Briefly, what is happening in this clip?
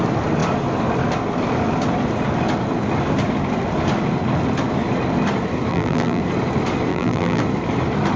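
Paper bag making machine running at speed: a loud, steady mechanical clatter with a sharp click repeating at an even pace.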